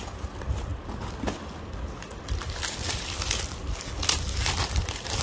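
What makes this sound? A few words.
packaging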